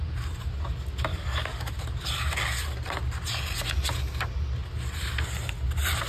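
Paper rustling and crinkling as a picture book's page is handled and turned, a scatter of short rustles and light taps over a low steady hum.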